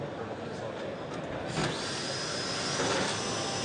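Cordless drill-driver driving a screw down into the roof lantern's upstand: after a bit under two seconds it starts up with a high, steady whine, runs for about two seconds and cuts off suddenly at the end.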